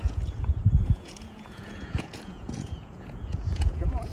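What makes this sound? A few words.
voices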